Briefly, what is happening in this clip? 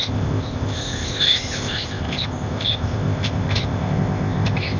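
Birds calling in many short high chirps.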